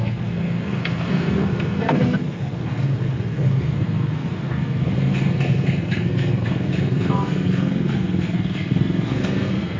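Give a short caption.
Busy roadside ambience.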